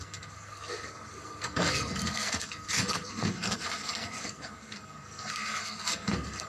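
Scattered knocks and clatter, the loudest about one and a half and two and a half seconds in, over a steady high hum.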